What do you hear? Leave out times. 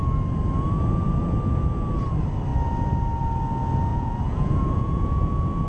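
Electric motor and propeller of an Apprentice S 15e RC trainer plane whining in flight.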